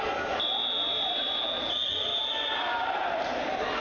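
A match clock buzzer sounds one long, steady high tone for about two seconds, marking the end of a wrestling period. Gym chatter runs underneath.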